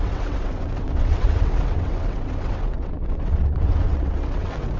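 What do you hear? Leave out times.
Storm wind buffeting the microphone in a deep, continuous rumble, over the hiss of rough sea and breaking waves.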